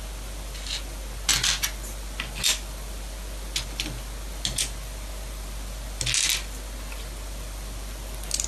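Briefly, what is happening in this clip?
LEGO bricks clicking and tapping as they are picked out of a pile on a tabletop and snapped together by hand: scattered short, sharp clicks at irregular intervals.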